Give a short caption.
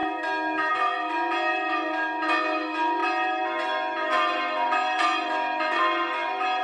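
Church bells: several bells ringing together in a full peal, their strikes overlapping and the tones hanging on between them.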